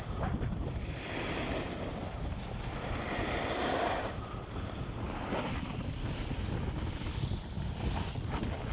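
Wind buffeting the microphone of a camera carried by a moving snowboarder, with the hiss and scrape of snowboard edges sliding and carving over groomed snow, swelling and easing with the turns.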